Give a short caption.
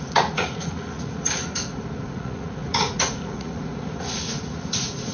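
A few faint, scattered clicks and light knocks.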